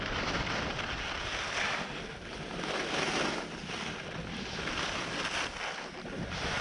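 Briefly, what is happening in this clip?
Wind buffeting the microphone of a skier moving downhill, with the hiss and scrape of skis over packed snow swelling and fading through the turns.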